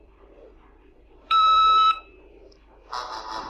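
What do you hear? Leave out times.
Dial-up modem tone-dialling a number: a quick run of about nine touch-tone beeps.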